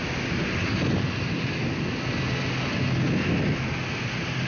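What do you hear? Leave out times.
Jet airliner engines running on the apron.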